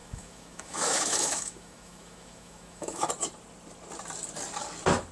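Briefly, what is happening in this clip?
Kitchen handling sounds of a baking pan of rolls and utensils: short scraping and brushing noises.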